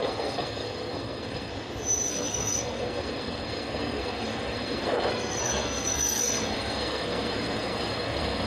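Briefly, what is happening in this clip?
Heisei Chikuho Railway 500-series single-car diesel railcar pulling slowly into a station, with several short, high-pitched squeals from its wheels and brakes.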